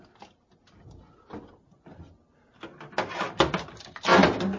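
Sheet-metal duct pipe being worked loose and pulled off the humidifier: a few light knocks, then about two seconds of louder scraping and rattling.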